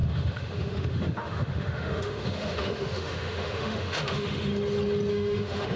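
Hitachi hydraulic excavator's diesel engine working under load as the machine swings and digs, with a humming tone that comes and goes as the hydraulics work. A few sharp knocks of the bucket and rock stand out.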